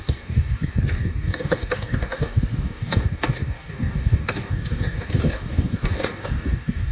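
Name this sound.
computer keyboard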